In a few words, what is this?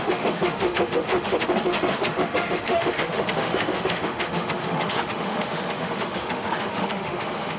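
steam locomotive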